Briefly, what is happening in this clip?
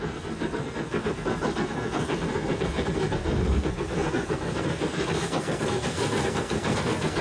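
Two steam locomotives hauling a train, their exhaust beats coming in a rapid stream and growing steadily louder as the train approaches and passes, with steam hiss.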